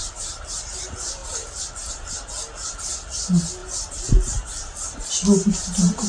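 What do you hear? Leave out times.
Hands massaging an oiled calf: faint rubbing and shuffling.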